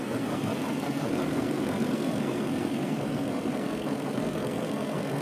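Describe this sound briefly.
BMW M62B44TU 4.4-litre V8 idling with a freshly fitted timing-chain tensioner. The only noise left is a ticking on the left side of the engine.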